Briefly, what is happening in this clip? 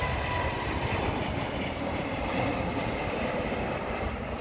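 Twin-engine jet airliners on final approach passing overhead: a steady engine rumble with a whine that slowly falls in pitch.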